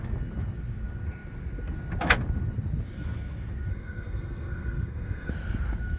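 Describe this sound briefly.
Low rumbling background noise with two short, sharp knocks.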